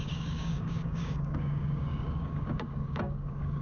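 Steady low drone of the fishing boat's motor running at trolling speed, with wind rumble on the microphone. Two sharp knocks come near the end, the second louder.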